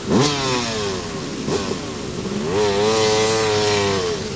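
Distant dirt bike engine, faint: a sharp throttle blip a third of a second in, a shorter blip near 1.7 s, then held at a steady higher rev for about a second and a half before dropping back.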